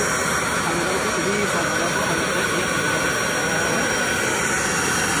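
Pullman Advance Commander 900 backpack vacuum running steadily: an even rush of motor and airflow with a whine in it. The hose is switched over to the exhaust port so the machine works as a blower.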